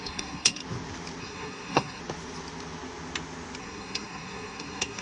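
Scattered sharp clicks and taps of small hard pistol parts being handled and fitted while a pistol's fire control group is installed, the two loudest about a half and one and a half seconds in.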